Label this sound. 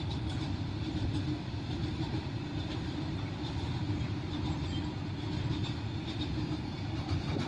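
freight train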